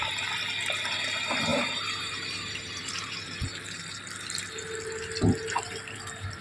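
Water running steadily, with a couple of light knocks about three and a half and five and a half seconds in.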